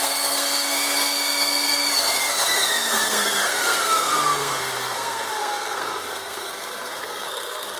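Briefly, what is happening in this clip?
Hitachi VA-700 Super Mixer blender motor running with an empty jar.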